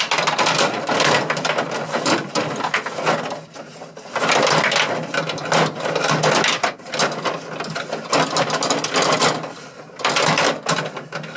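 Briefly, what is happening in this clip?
Gretzky rod-style table hockey game in fast play: the control rods are pushed, pulled and spun, making a constant plastic clattering and clicking of rods and gears in flurries with short lulls.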